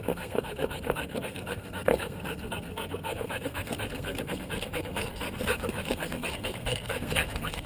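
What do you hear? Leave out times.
A dog panting close to a camera strapped to it, with rubbing and jostling noise from the mount as it moves.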